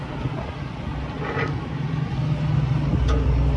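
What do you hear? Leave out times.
A tracked excavator's diesel engine runs steadily under the hiss of an oxy-fuel cutting torch working on steel.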